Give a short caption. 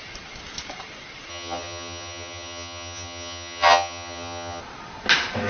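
Light clicks of metal engine parts being handled on a workbench.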